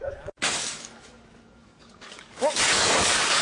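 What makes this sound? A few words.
rocket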